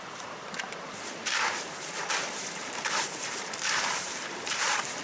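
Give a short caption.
Shallow river flowing steadily over stones.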